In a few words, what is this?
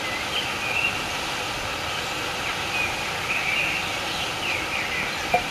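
ambience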